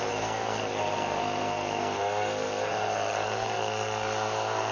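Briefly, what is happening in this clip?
Two-stroke petrol chainsaw running at full throttle, ripping lengthwise through a mahogany plank, its pitch wavering slightly under load.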